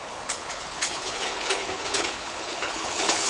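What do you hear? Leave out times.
Wild birds calling, including low cooing notes, over scattered short sharp clicks.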